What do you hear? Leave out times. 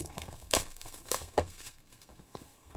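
Cardboard trading-card box (Panini Elite Extra Edition baseball) being torn open by hand and its foil card packs crinkling as they are handled: a run of irregular rips and crackles.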